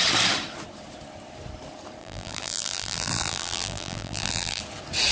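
Spray can hissing in a steady burst of about a second and a half, then a shorter second burst. Brief scraping and rustling on the foam panel come before it.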